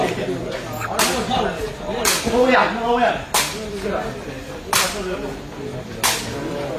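Sepak takraw ball being kicked in a rally: sharp cracks about every second and a third, over a murmur of crowd voices.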